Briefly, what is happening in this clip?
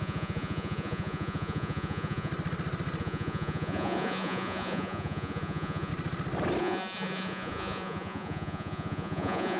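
Yamaha Cygnus X125 (SE44J) scooter's single-cylinder four-stroke engine idling steadily through an aftermarket Beams muffler.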